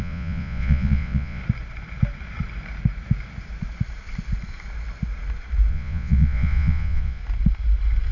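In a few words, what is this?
skis on snow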